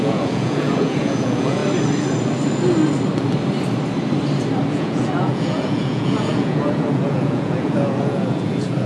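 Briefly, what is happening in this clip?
R142 subway car running through a tunnel, heard from inside the car: a steady rumble of wheels and running gear, with thin, high wheel squeals that come and go over it.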